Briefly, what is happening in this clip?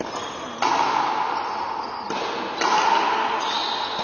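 Frontenis rally.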